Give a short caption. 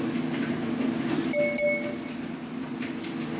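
Steady low hum of the running carbon-cleaning machine.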